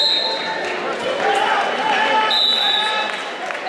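Two whistle blasts, a short one just after the start and a longer one about two and a half seconds in, over spectators shouting in a gym with the wrestling mat thudding.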